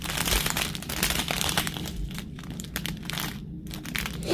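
Small plastic zip-top bags of diamond painting drills crinkling as they are handled and squeezed, briefly quieter twice in the second half.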